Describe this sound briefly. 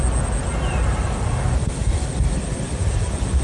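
Outdoor field ambience.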